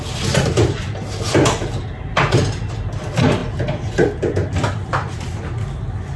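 Light knocks and clicks of kitchen containers and utensils being handled, about five separate strikes spaced roughly a second apart, the loudest about a second and a half and three seconds in.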